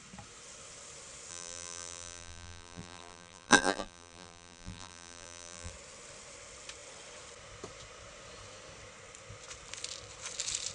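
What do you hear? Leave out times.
Kettle on a wood-burning stove hissing steadily as it heats.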